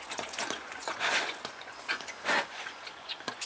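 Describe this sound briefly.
Brown bear sucking and slurping milk from a feeding bottle: irregular wet smacks and gulps.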